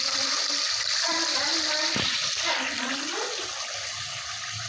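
Steady hissing rush from a pot of chicken karahi frying on a gas ring burner, the oil separated from the masala in the final frying-down stage; the hiss eases about three seconds in. A single sharp knock about two seconds in.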